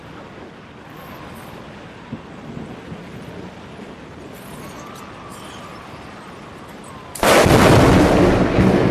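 Steady hiss of rain, then a loud thunderclap cracks about seven seconds in and rumbles on.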